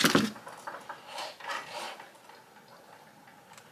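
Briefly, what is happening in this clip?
Scraping and rustling of a UV DTF transfer sheet being worked onto a glass cup, with small ticks and clinks of the glass being handled.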